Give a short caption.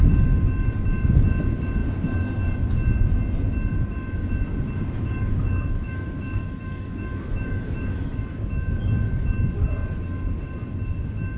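Double-stack intermodal freight train rolling past, its wheel and car rumble fading as the last cars go by.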